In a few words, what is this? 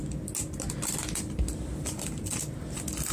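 plastic toy ball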